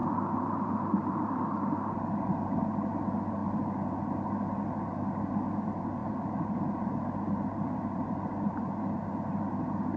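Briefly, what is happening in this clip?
Steady machine hum with several held tones over an even rumble, easing slightly in level over the stretch.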